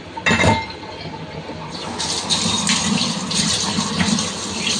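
A sharp clatter about half a second in, then a kitchen tap running from about one and a half seconds in as soaked soup ingredients are rinsed under it.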